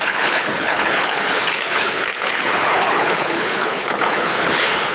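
Ice hockey play on a rink: skates scraping the ice and sticks clacking, with a steady wash of noise and several sharp knocks.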